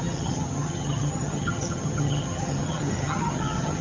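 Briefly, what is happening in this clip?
A steady, high-pitched chorus of insects, trilling without a break, over a low rumble and faint distant voices.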